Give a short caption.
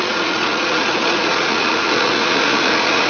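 Milling machine spindle running at high speed while a wood-cutting bit bores a pillar hole through a CZ 455's wooden rifle stock. The rough cutting noise comes and goes in stretches over the steady motor hum as the quill is fed down.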